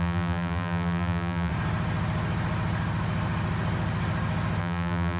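Steady low mechanical hum, unchanging throughout.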